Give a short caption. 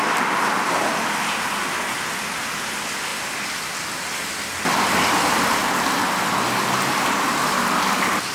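Audi Q5 SUV idling amid a steady hiss of outdoor noise.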